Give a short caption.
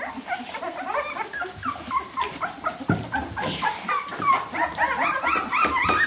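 Litter of two-week-old Bernese Mountain Dog puppies squeaking and whimpering in many short, overlapping high calls.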